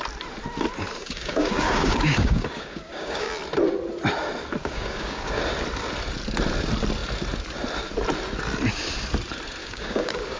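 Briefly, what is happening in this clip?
Electric full-suspension mountain bike rattling and knocking as it rides over a rough forest trail, with irregular sharp clatters from bumps, tyre noise on dirt and leaves, and a low wind rumble on the microphone.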